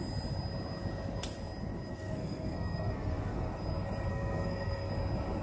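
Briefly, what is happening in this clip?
Helicopter turbine engine and rotor running, a steady high whine over a dense low rumble.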